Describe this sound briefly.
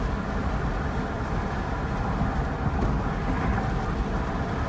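Steady road and engine noise inside a moving car's cabin.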